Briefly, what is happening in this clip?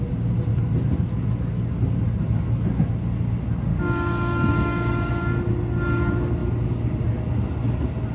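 Commuter electric train running, with a steady rumble and hum.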